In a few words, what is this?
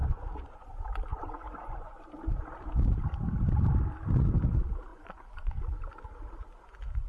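underwater water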